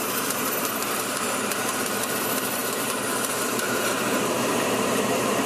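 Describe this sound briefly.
Bandsaw and a shop dust-collector vacuum running steadily while the blade cuts a small basswood blank.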